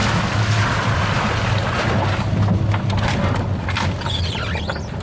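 Small open-sided vehicle driving slowly along a street: a steady low drone of the drive, with wind buffeting the microphone and a few knocks and rattles about three to four seconds in.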